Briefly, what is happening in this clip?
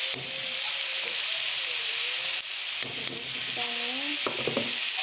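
Fiddlehead ferns, tomatoes and spice paste sizzling in a hot metal pot while a metal spoon stirs and scrapes against the pot. There are intermittent clinks and squeaky scrapes over a steady frying hiss.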